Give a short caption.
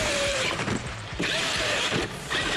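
Large electric RC monster truck driving in repeated throttle bursts: electric motor whine and tyre noise surge and drop several times.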